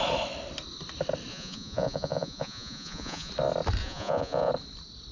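Frogs croaking: a handful of short calls, some in quick pulses, over a steady high-pitched drone.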